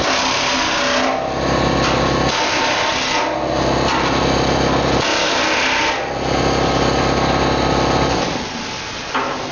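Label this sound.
impact wrench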